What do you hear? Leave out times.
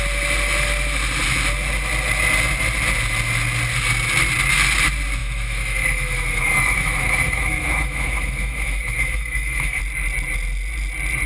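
Caterham Seven's engine heard onboard at racing speed, its revs climbing and dropping back several times through the gears. Heavy wind noise over the open cockpit runs underneath.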